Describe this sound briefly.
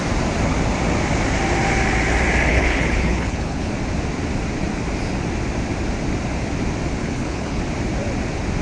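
Muddy floodwater rushing steadily across a road and cascading over its edge.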